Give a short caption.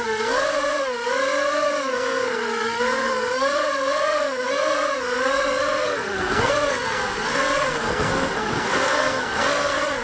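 Quadcopter drone's motors and propellers buzzing, the pitch rising and falling continually with the throttle as it flies.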